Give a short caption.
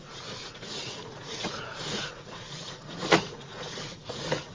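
Sewer inspection camera's push cable being pulled back out of the line: a string of irregular knocks, clicks and rubbing over a steady background noise.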